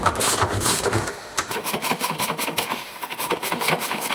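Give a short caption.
Ratchet wrench with a 17 mm socket clicking in fast runs as it undoes the nuts that hold a motorcycle rear sprocket to its aluminium carrier.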